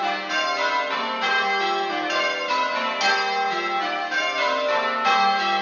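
Church bells ringing changes: a set of tower bells struck one after another in quick rotation, each tone ringing on and overlapping the next.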